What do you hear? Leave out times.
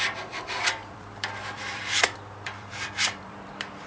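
Squeegee rubbing over a wet vinyl decal on a motorcycle fuel tank in short, irregular strokes, pressing the water out from under the decal so it will stick.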